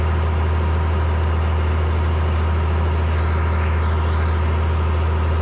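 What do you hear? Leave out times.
Oliver 1850 tractor's six-cylinder engine running steadily while pulling a manure spreader across a field. It is heard close up from on top of the hood, with a strong, even low hum.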